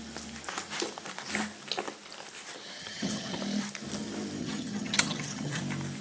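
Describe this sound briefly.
American Bulldog puppy suckling at its mother's teat: soft wet smacking clicks.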